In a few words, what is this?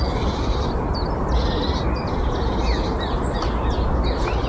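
fish splash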